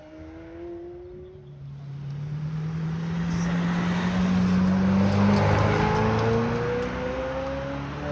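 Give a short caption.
McLaren supercars' twin-turbo V8 engines accelerating hard up a hill climb, several runs one after another. Each run's pitch climbs in steps, dropping briefly at each upshift, and swells loud as the car nears and passes.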